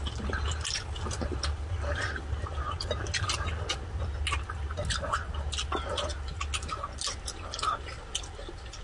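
Close-up mouth sounds of people eating crispy deep-fried pork leg (lechon pata) with rice: irregular chewing, with sharp crackles and wet clicks scattered throughout. A low steady hum runs underneath.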